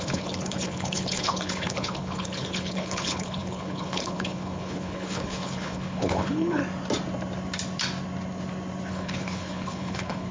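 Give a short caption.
Beef broth pouring from a carton into a wide pan of mushrooms, a steady splashing of liquid over a low hum.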